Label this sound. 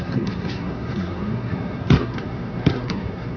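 handling noise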